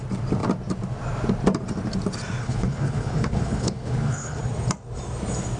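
Scattered plastic clicks and taps as a network cable is pushed up into a plastic junction box and the camera mount is handled, over a steady low mechanical hum.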